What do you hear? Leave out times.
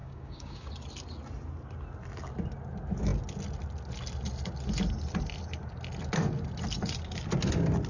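Bunch of keys jangling and clicking.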